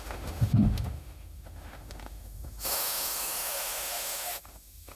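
Spray can of air-conditioner cleaner spraying onto the opened indoor unit: one steady hiss of just under two seconds, starting about three seconds in and cutting off sharply. A short knock comes about a second in.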